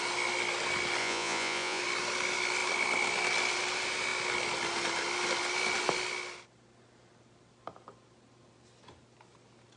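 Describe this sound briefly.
Electric hand mixer running.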